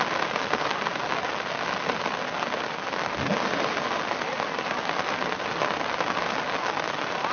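Steady rain falling on shallow water, an even hiss of drops.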